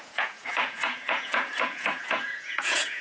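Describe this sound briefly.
Kitchen knife chopping garlic on a wooden cutting board.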